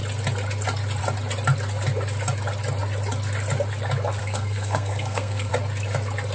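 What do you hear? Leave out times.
1961 Hoover Keymatic 3224 front-loading washing machine washing a load: water and suds sloshing as the drum turns the wet laundry, over a steady low hum.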